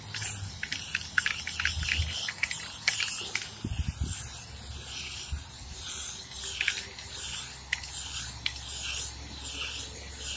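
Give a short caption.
Aerosol spray paint can hissing as paint is sprayed onto a concrete wall, in repeated swelling passes, with small clicks and scrapes of handling.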